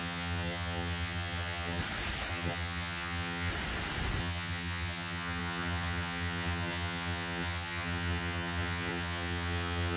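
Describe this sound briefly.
Automatic gantry car wash spraying water over a car.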